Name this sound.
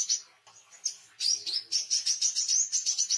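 sunbird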